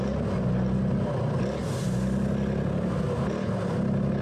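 Tatra 813 8x8 truck's diesel engine running loud and steady under load as the truck crawls up a steep muddy bank, with a brief hiss about one and a half seconds in.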